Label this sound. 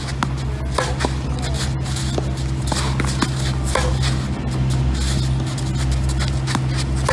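tennis racket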